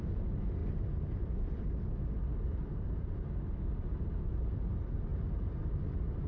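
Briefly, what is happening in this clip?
Road and wind noise of a moving car.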